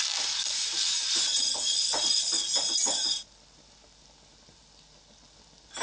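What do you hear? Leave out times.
Metal wire whisk beating butter and flour into a sauce in a stainless steel saucepan, in several bursts of rapid scraping and clinking against the pan.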